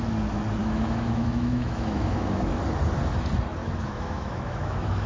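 Road traffic: a steady low rumble with a vehicle engine's hum that stops a little after one and a half seconds in.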